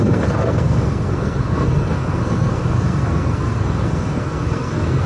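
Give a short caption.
Riding a motorcycle through dense city traffic: steady engine and road noise.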